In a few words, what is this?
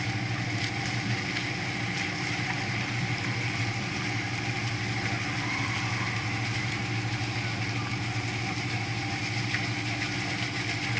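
boat engine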